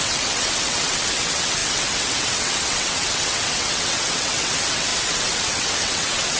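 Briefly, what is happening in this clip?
Loud, steady static hiss from a glitch 'raw data' track, raw data played back as audio, with no pitch, beat or change in level.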